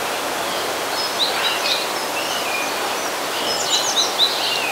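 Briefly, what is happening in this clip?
Small birds chirping in short repeated bursts throughout, over a faint steady background hiss.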